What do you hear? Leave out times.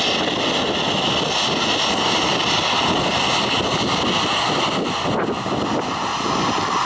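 Wind buffeting the microphone.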